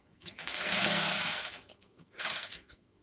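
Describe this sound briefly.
Industrial sewing machine, driven by its motor under the table, stitching in three short bursts as the treadle is pressed and released.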